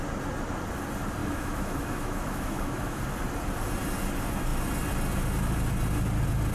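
Steady rushing rumble of a double-stack container freight train passing close alongside a moving passenger train, its wheels and cars going by. A low drone builds and the noise grows louder near the end as the freight's locomotives draw near.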